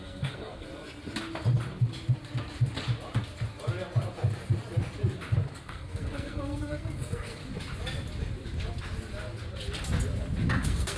Souk Haddadine, Marrakesch, Marokko - metal workers, ambience
the souk of the metal worker seems to be separated in two areas, one for making the goods, the other one for selling them. the former is indeed more private and less decorative. however, workers are busy all over the place.
(Sony PCM D50, OKM2)
Marrakesh, Morocco, 26 February, 14:10